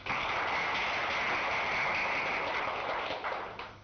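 Hall audience applauding: dense, even clapping that starts abruptly just after the start, holds steady, then dies away near the end.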